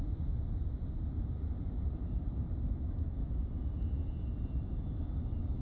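Steady low rumble of tyre and wind noise inside a moving SUV's cabin at highway speed.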